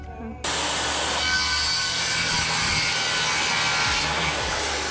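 DeWalt corded circular saw cutting through a sheet of plywood, starting suddenly about half a second in and running steadily through the cut.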